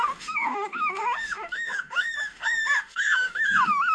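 Young puppies crying: a quick run of short, high-pitched whimpering cries, about three a second, with more than one pup at once.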